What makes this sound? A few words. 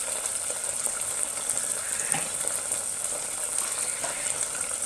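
frying food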